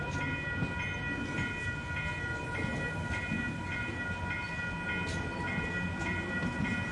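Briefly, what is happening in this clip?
Diesel-hauled freight train running by, with its engine note and its wheels clacking over the rail joints.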